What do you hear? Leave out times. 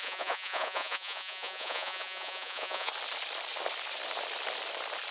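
Multi-fuel camp stove burning under a canteen cup of water: a steady hiss with frequent small crackles and pops as the water comes toward the boil.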